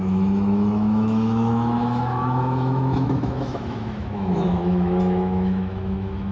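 Modified (upgraded) Toyota Land Cruiser accelerating hard: its engine note climbs for about three seconds, drops at a gear change about three and a half seconds in, then climbs again.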